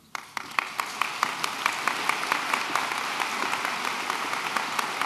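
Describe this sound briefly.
Audience applauding.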